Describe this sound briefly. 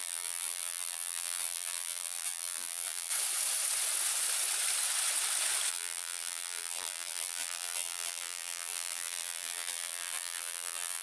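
Water spilling steadily down a small rock cascade into a garden pond, an even splashing with no pump or machinery noise heard over it.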